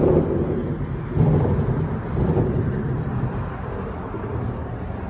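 Foosball table rods spinning in their new, freshly greased insert bearings: a low rumbling whir that comes in surges, strongest just after the start and again about a second in.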